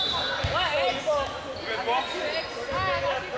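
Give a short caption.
Indoor basketball game in a gymnasium: a ball bouncing, short sneaker squeaks on the court, and several players' voices calling out, echoing in the hall.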